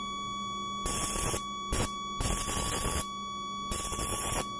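Eclipse Forcee 400 electrosurgical cautery unit sounding its steady high activation tone while keyed by the foot switch in spray coagulation mode. Over the tone come four bursts of hissing crackle, each under a second, as the pen electrode sparks onto chicken tissue without touching it (non-contact fulguration).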